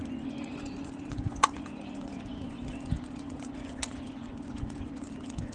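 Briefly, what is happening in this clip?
Federal Signal 3T22 outdoor warning siren sounding a low, steady tone that slowly fades as the siren winds down. Short bird chirps and a few sharp clicks.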